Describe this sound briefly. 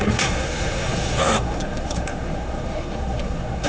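Handling noise inside a car cabin: a handful of sharp knocks and rustling as the person moves about in the seat, over a steady low hum.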